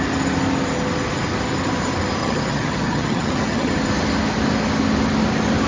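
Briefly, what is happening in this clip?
Automatic horizontal baler running, its hydraulic power unit making a steady hum with a few held tones over it.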